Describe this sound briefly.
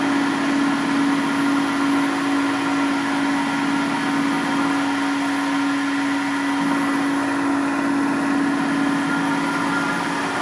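Fanuc Tape Center Model D CNC milling machine cutting metal with an end mill, its 5.5 kW Fanuc AC spindle running with a steady whine.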